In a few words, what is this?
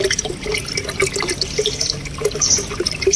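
pouring water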